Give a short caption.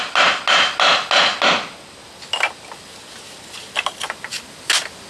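Nail gun firing into wooden trim in runs of sharp clacks.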